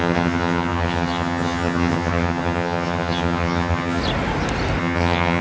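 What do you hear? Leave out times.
Seaton Tramway open-top double-deck electric tram running along its narrow-gauge track as a steady noise, with small birds chirping.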